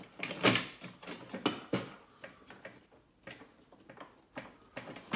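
Hard plastic parts of an air filter housing in a BMW N63 engine bay being worked loose by hand: irregular clicks, scrapes and knocks, with one sharp knock near the end.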